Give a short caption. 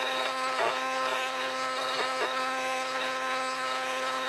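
A radio-controlled model plane's motor and propeller, heard close up from a camera mounted on the plane, giving a steady whine at a constant pitch over a rushing hiss as it cruises at an unchanging throttle.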